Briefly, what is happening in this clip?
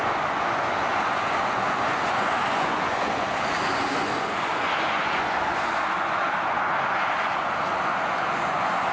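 Steady motorway traffic: tyre noise and engines of passing lorries and cars.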